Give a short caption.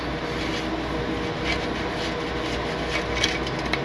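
A few faint ticks of a T-handle Allen wrench turning out a motorcycle side-cover screw, over a steady low hum of room tone.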